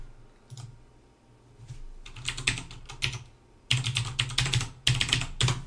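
Typing on a computer keyboard: short runs of quick keystrokes, entering a username and password at a remote desktop login prompt.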